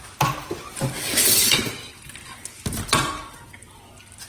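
A silicone serving spoon scooping ground-meat sauce out of a pot: a few light knocks against the pot and plate and a brief scrape.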